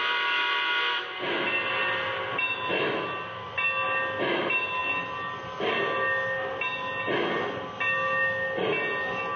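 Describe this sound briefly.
O scale model Santa Fe 4-8-4 Northern steam locomotive's onboard sound system.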